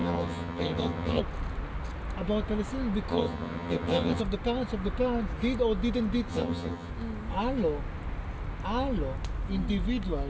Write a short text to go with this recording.
occupy berlin camp, people talking, campfire, 20-30 people around, improvised kitchen in one of the tents. the night will be cold.